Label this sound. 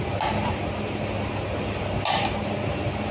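fork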